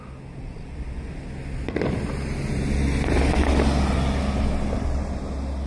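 Festival fireworks: one sharp bang about two seconds in, then a rolling rumble with a quick cluster of crackling reports, fading toward the end.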